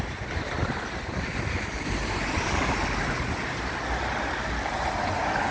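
Road traffic passing close by: a steady rumble of car engines and tyres that grows a little louder in the second half.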